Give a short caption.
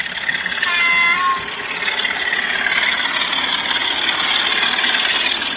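OO gauge model diesel locomotives hauling coaches round a layout, with a steady running rumble on the track.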